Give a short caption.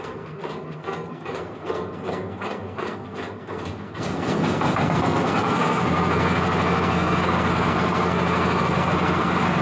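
Horizontal diesel engine being hand-cranked, its compression thumps quickening and growing louder.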